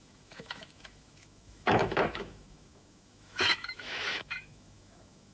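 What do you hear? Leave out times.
A few separate knocks and thunks from a door and a tea tray with its cup and pot.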